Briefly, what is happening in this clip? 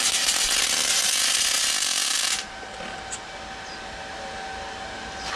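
MIG welder arc crackling as a bead is laid on golf-cart chassis tubing, shielded with a half-argon, half-CO2 mixed gas.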